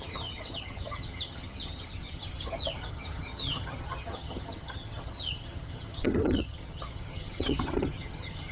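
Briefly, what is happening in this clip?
Chickens clucking and a rooster crowing, over a dense high chirping, with a couple of sharp knocks late on.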